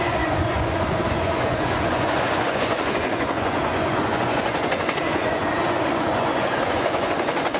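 Double-stack intermodal freight cars rolling past at track side: a steady rumble and clatter of steel wheels on the rails. It cuts off abruptly near the end.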